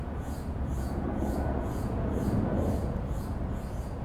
Pina, Recife - PE, República Federativa do Brasil - Pina Mangrove 01
H4n. Project Mangroves Sound